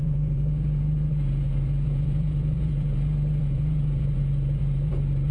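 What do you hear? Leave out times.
Car engine running steadily at low revs, holding one constant low pitch, as the car rolls slowly along.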